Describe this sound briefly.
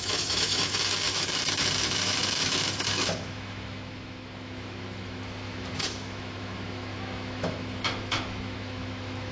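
Arc welding steel flat bar to the hull.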